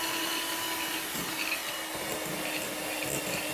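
Electric hand mixer running at a steady speed, its twin beaters working milk into crumbly butter-and-sugar cookie dough in a glass bowl.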